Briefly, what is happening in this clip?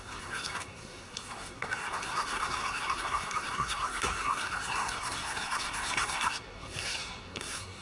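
Metal spoon stirring a thick, creamy dressing in a bowl.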